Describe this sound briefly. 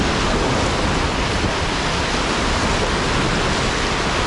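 Creek whitewater rushing steadily around a raft running rapids, with wind buffeting the microphone.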